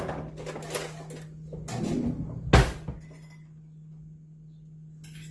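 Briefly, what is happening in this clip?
Cutlery and dishes clinking and clattering as people eat.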